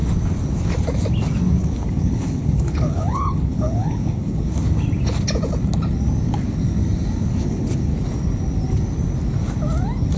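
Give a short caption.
Baby macaque calling: short, rising, squeaky cries in four bouts of two to four calls each.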